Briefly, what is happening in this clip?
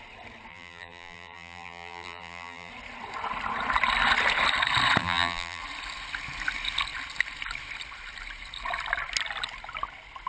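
Stream water rushing and gurgling over rocks, heard right at the water's surface.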